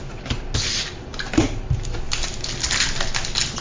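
Foil wrapper of a 2014 Panini Contenders football card pack being torn open and crinkled by hand: a run of faint rustles and crackles that grows denser toward the end, with one sharp tap about one and a half seconds in.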